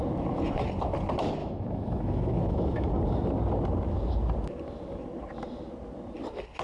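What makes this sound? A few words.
scooter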